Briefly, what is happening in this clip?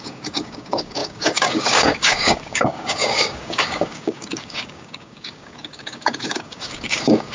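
Small metal parts being handled and worked by hand: scattered clicks, taps and scraping.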